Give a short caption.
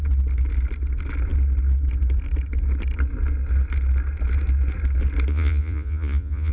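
Mountain bike ridden fast over a leaf-covered dirt trail: a steady low rumble of wind and jolting on a GoPro's microphone, with tyre noise and frequent rattles and knocks from the bike over bumps.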